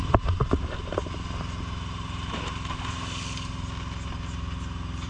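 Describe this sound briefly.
Fishing boat's engine running steadily.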